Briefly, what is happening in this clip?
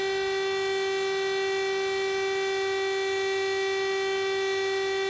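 Siemens Fm Si 41 electromechanical air-raid siren sounding the "Probe" test signal.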